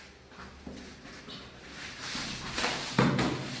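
Two wrestlers' bodies scuffling and bumping on foam floor mats: a few dull knocks and a stretch of rustling friction, with a short vocal sound near the end.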